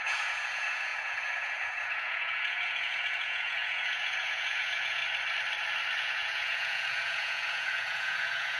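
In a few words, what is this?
model train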